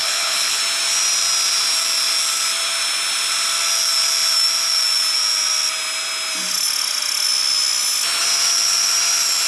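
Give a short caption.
DongCheng DMR05-12 wood router, 1240 W and rated at 24,000 rpm, running at full speed with a steady high whine as its bit cuts into the wood.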